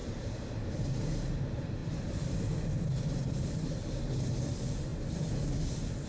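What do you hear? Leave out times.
Running sound heard inside a KiHa 40 single-car diesel railcar: a continuous rumble of wheels on rail with the diesel engine underneath.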